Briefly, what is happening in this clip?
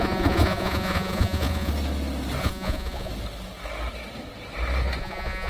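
Farm tractor's diesel engine running hard under load as it climbs a dirt track and pushes through mud.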